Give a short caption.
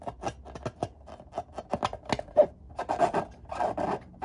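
Hands rubbing and squeezing filled latex balloons. Rapid, squeaky rubbing strokes come in quick runs.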